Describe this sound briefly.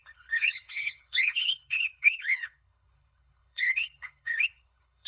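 Male cockatiel singing.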